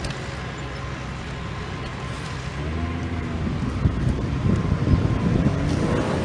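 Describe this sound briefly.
Wind buffeting the microphone on a moving e-bike, with road traffic passing alongside.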